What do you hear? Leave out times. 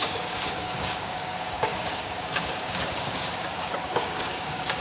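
Automatic Nespresso capsule filling and box packing line running.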